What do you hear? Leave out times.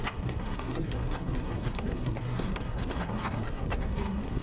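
Fire engine's diesel engine running steadily under way, heard inside the cab, with constant irregular rattling and knocking from the cab and its fittings.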